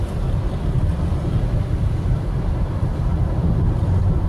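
Steady road noise of a car travelling at highway speed, heard from inside the cabin: a constant low rumble of engine and tyres.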